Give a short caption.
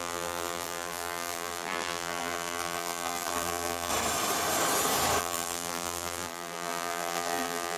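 Oxy-acetylene torch flame hissing steadily as it heats a stuck bearing cone on an axle spindle to free it. A few brief knocks sound along the way.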